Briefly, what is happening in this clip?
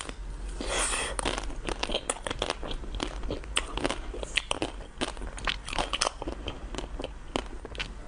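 Close-miked biting and chewing of a frozen chocolate-coated ice cream bar: the hard chocolate shell cracks and crunches in many irregular sharp snaps.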